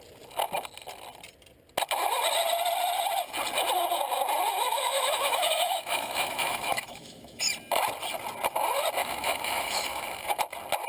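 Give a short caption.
Traxxas Stampede 4x4 VXL electric RC truck driving, heard from a camera mounted on it: the brushless motor's whine rising and falling with the throttle over tyre and chassis rattle on deck boards and hard floor.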